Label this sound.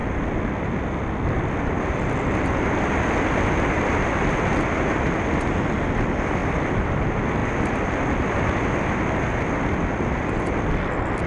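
RC plane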